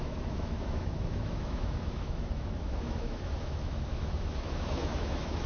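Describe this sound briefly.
Wind buffeting the microphone and water washing past the hull of a Star Ferry under way, over a steady low rumble.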